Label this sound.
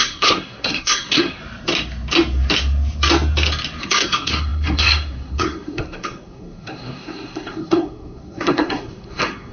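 hydraulic press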